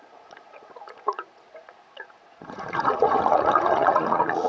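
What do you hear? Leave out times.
Scuba diver breathing through a regulator underwater.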